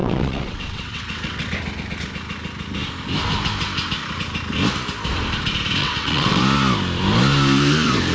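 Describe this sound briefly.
Dirt bike engine revving up and down in repeated surges as the rider works throttle and clutch through a hard rocky section.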